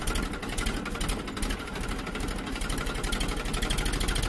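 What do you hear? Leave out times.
A motor running steadily and loudly.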